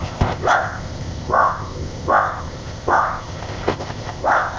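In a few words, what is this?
dog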